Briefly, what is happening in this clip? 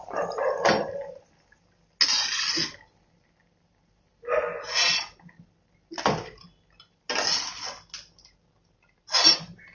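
A metal slotted spoon lifting freshly fried golgappe (puris) out of hot oil in a wok and tipping them onto tissue paper: about nine short noisy bursts of scraping, rustling and dripping oil, with silent gaps between.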